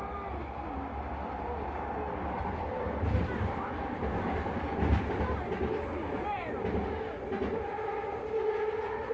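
Vancouver SkyTrain car, a linear-induction-motor train, running along its elevated guideway: a steady rumble of wheels on rail. About six and a half seconds in, a steady electric whine of several pitches grows stronger, with a faint very high whine above it.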